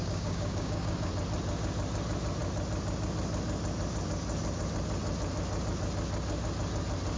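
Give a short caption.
CNC turret punch press punching slots into stainless steel sheet: a rapid, steady run of metal-on-metal punch strokes, loud and even.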